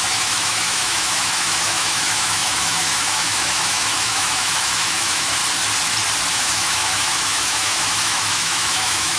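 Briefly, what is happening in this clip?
Water spraying steadily from a handheld shower head into a bathtub, an even hiss of falling water.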